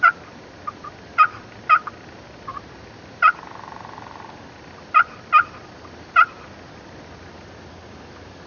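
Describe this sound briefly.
Turkey yelping.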